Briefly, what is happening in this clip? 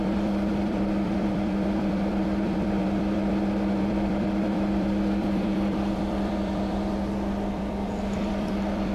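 Steady machine hum, a low drone with a fan-like hiss, holding the same level throughout.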